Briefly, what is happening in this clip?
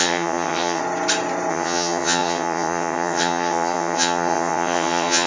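Steady machine hum filling the room.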